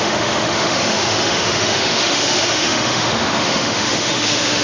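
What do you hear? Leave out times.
Diesel locomotives of the Northwestern Pacific moving a long train of welded-rail cars, engines working with a steady drone and a note that shifts in pitch.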